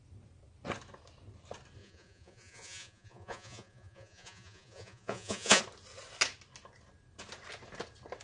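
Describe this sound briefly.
Cardboard and plastic packaging being opened by hand: crinkling and rustling, with scattered sharp knocks and taps.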